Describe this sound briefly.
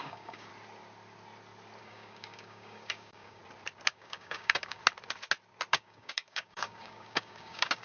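Clicks and knocks of a Toshiba Satellite L505D laptop's plastic casing being handled during reassembly.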